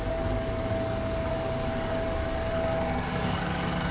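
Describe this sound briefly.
Peterbilt rollback tow truck's diesel engine running under way, heard from inside the cab, with a steady whine over the engine for most of the time.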